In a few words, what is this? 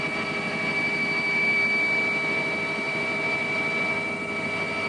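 engine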